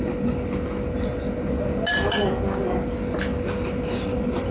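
A metal spoon clinks sharply against a ceramic soup bowl about two seconds in, with a short ring and a smaller second clink just after, then a few faint clicks. A faint steady hum runs underneath.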